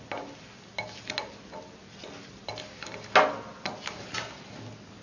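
A spatula scraping and tapping against a glass bowl as chopped strawberries are stirred with sugar and cornflour, in irregular strokes with one louder scrape a little before the middle.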